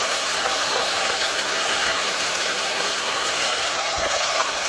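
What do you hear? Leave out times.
MTH RailKing Commodore Vanderbilt O-gauge model train running on three-rail track, its wheels and passenger cars making a steady mechanical rattle.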